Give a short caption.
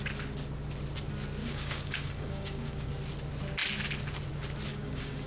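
Long PVC pipes and a metal ladder being handled.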